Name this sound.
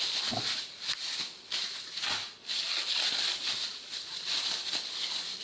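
plastic bag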